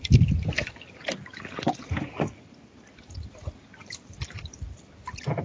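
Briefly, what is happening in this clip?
Water lapping and gurgling against the hull of a small boat.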